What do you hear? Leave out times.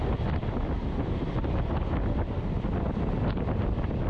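Wind buffeting the microphone from a moving EMU electric local train, over the steady rumble of the train running on the track.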